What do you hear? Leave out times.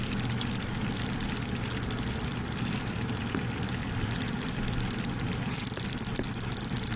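Termites in a wall crevice, heard as a steady rustling crackle like lightly crumpled paper, over a low hum, with a few faint clicks.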